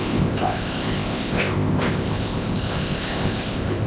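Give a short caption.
Ride-on miniature steam locomotive running with its train.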